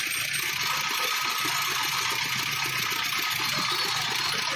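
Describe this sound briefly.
Motor-driven sugarcane juice press running steadily with a constant hum, as cane is fed through its steel rollers with many small irregular ticks.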